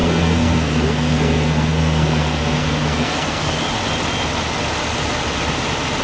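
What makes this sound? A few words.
fire engine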